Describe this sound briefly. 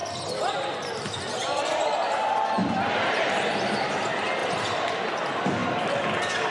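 Basketball game sound from courtside: a ball being dribbled on a hardwood floor among players' shouts and arena crowd noise.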